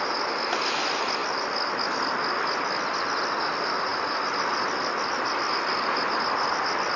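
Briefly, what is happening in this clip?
Insects chirring in a steady high-pitched trill with a fast, even pulse, over a constant background hiss.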